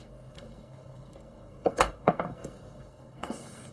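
Stainless-steel wire grill basket being closed and fastened on a wooden cutting board: a few light metal clicks and a knock about halfway through, then a brief rustle.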